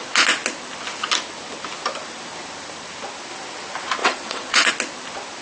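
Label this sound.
pipe fitting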